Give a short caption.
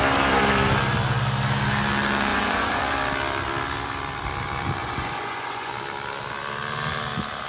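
Paramotor engine and propeller running under power as it flies low past, the pitch falling as it goes by. Later the throttle is worked repeatedly.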